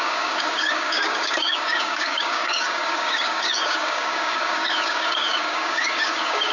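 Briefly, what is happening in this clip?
Kitchen sound sped up: voices and kitchen clatter turned into rapid, high squeaky chirps over a steady hum.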